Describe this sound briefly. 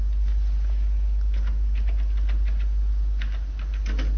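Keys typed on a keyboard.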